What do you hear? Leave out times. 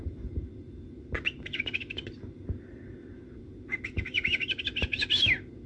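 European goldfinch twittering in two bursts of rapid, high chirps.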